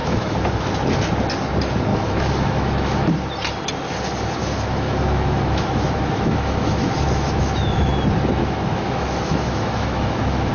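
Fishing boat's engine running steadily, a low hum, with a sharp knock about three seconds in. A seabird gives a brief high falling cry near the end.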